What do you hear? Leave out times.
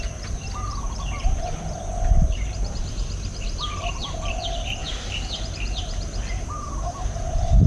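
Outdoor birdsong.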